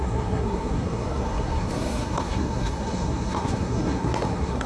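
Tennis balls struck by rackets during a doubles rally: three sharp pings about a second apart, the last the loudest, over a steady outdoor background hiss.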